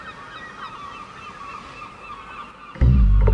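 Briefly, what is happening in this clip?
Repeated honking calls on the soundtrack.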